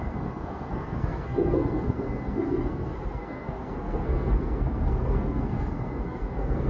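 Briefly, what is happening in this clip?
Steady low rumble of a train running nearby, with a faint steady high whine throughout.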